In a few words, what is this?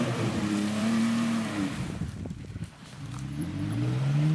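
car engine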